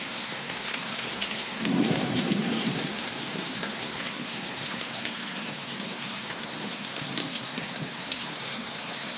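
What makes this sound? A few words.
rain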